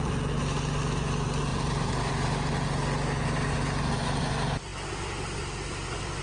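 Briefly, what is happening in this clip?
Small engine of a motorized rice thresher running steadily under a constant rushing noise.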